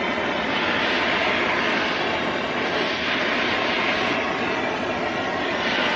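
Hand-held propane torch burning with a steady rushing hiss, its flame heating the end of black poly pipe to soften it so a barb fitting will slide in. The hiss cuts off suddenly at the very end.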